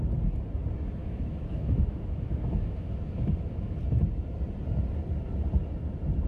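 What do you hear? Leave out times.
Car driving at speed: a steady low rumble of road and wind noise.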